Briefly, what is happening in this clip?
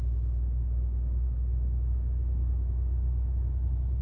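Steady low drone of a semi-truck's engine and tyres heard inside the cab while cruising on a motorway, a constant rumble that does not change in pitch.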